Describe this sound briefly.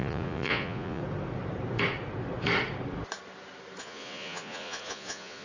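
Kitchen knife chopping button mushrooms on a wooden cutting board.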